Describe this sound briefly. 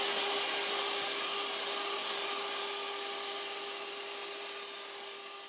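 Electric hand mixer running at one steady speed, its beaters whipping egg whites and sugar into meringue toward soft peaks.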